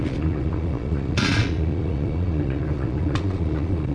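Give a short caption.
Coarse panko breadcrumbs rustling and crunching as hands press and scoop them over a cutlet in a stainless steel tray.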